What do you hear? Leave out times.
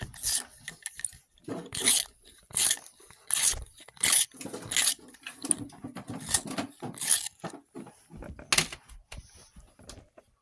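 Pencil sharpeners being handled and used: irregular sharp clicks and crunches.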